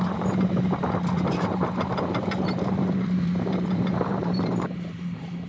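Large crawler bulldozer's diesel engine running under load with a steady drone as it pushes soil, its tracks and blade adding a dense clatter of small knocks and rattles. About five seconds in the sound drops and becomes quieter and more distant.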